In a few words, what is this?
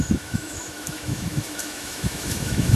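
dog bell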